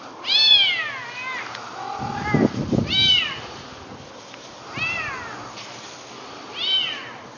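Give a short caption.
A cat meowing over and over.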